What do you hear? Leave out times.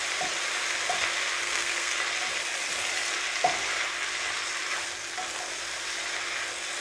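Drumstick leaves sizzling in hot coconut oil as they are stirred and turned with a wooden spatula, with a few sharp taps of the spatula against the pan.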